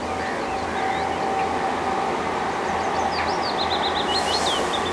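A songbird singing one short, fast phrase of high notes and quick falling sweeps about three seconds in, over a faint steady outdoor background rumble.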